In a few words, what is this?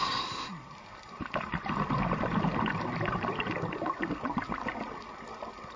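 scuba regulator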